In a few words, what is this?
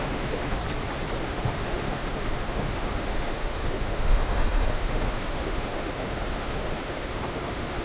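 ambience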